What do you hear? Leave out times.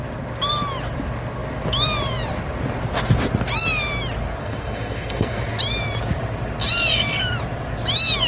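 Young kitten mewing: a dozen or so short, high-pitched mews, each rising and falling in pitch.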